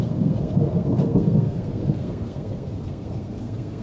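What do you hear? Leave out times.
A thunderstorm.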